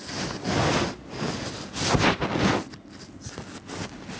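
A cat rubbing its face and fur directly against the camera, the fur scraping over the microphone with a loud grinding rub. The rubs come and go several times, each lasting under a second.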